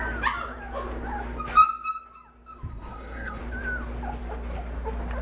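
A litter of young Shepadoodle puppies whimpering and squeaking, many short overlapping whines rising and falling in pitch. One loud sharp yelp stands out about one and a half seconds in, followed by a brief lull.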